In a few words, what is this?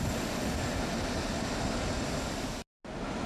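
passenger train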